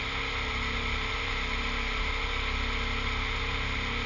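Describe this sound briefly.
A Subaru Impreza 2.5RS's 2.5-litre flat-four engine running at steady, low revs, with a heavy low wind and road rumble on the camera's microphone as the car rolls slowly over mud.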